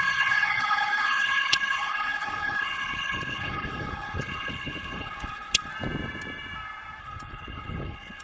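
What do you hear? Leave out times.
German two-tone emergency sirens (Martinshorn), switching between a high and a low pitch. The first switches on loud as an emergency-doctor car pulls away.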